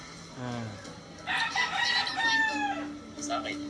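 A rooster crowing once: a long, loud call starting about one and a half seconds in, held, then falling off at the end.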